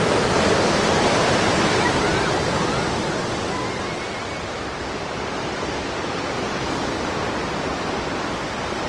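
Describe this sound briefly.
Ocean surf breaking and washing up a sandy beach.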